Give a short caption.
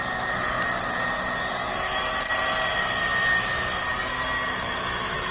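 A small engine running steadily at a constant speed, with a high, steady whine over it.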